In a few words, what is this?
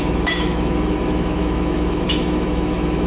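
fork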